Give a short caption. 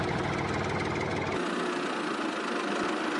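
Steady engine-like running sound, like a tractor idling.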